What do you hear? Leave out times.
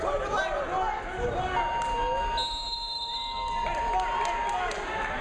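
Voices and shouts from the gym crowd and coaches throughout.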